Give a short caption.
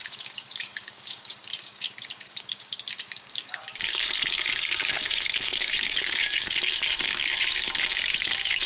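Food frying in hot oil, a steady crackling sizzle.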